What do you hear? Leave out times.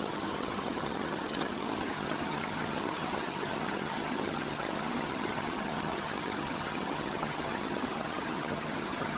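Steady rushing noise of running stream water.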